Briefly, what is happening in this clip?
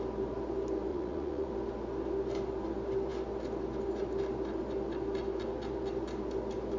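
Hand chisel scraping and paring torn-out fibres off the edge of a solid-wood board, a run of short scratchy strokes that come in clusters. Under it runs a steady mechanical hum.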